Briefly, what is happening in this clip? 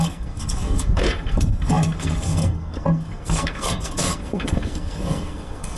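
Hand tools working at a steel lintel on brickwork.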